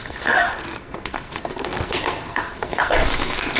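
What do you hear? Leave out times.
Clear plastic blister packaging crinkling and its cardboard backing tearing as a toy monster truck is worked out of the package by hand, in irregular crackles and rips.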